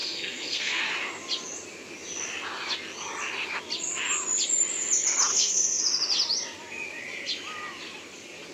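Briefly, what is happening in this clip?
Wild birds calling: house sparrows chirping over and over, with woodland birdsong behind them.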